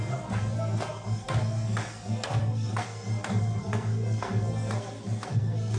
Berlin: Vermessungspunkt Friedelstraße / Maybachufer - Klangvermessung Kreuzkölln ::: 24.09.2010 ::: 01:23
Berlin, Germany, 24 September